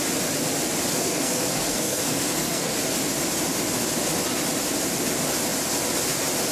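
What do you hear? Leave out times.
LDPE blown film extrusion line running: a loud, steady machine noise with a few constant hum tones, unchanging throughout.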